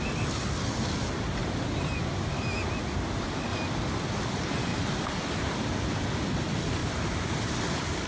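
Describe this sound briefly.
Steady wind rush on the microphone of a moving beach land yacht, mixed with surf breaking along the shore. A few faint chirps and light ticks sit under it.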